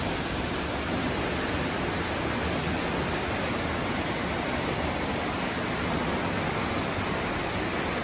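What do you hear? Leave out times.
A tall waterfall pouring down close up: a loud, steady rush of falling water that does not change.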